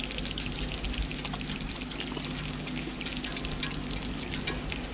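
Hot sauce sizzling and crackling faintly in a cooking tray around lamb shanks, as many tiny pops, over a low steady hum.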